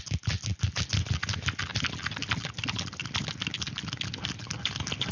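A rapid, continuous run of taps or slaps, many strikes a second, keeping an even pace with no break.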